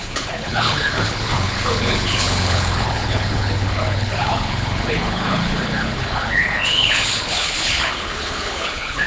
關西公有零售市場, Guanxi Township - Walking through the market
Walking through the market, Traffic sound, Traditional market
Hsinchu County, Taiwan